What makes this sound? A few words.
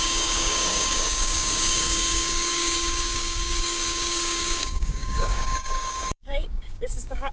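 drill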